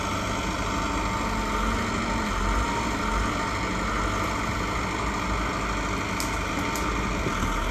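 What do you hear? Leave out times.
Small forestry forwarder's diesel engine running steadily while its crane works, with a thin steady whine above the engine note. The pitch shifts slightly now and then as the load changes.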